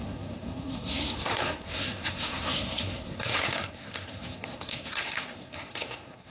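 Paper rustling and crinkling: a string of short, irregular crackles as pages are handled.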